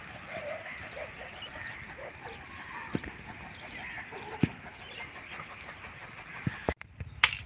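Many small birds chirping at once outdoors, fairly faint, with a few separate sharp knocks scattered through.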